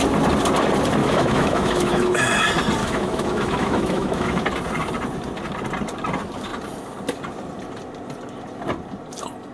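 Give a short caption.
Off-road 4x4 driving along a grassy track.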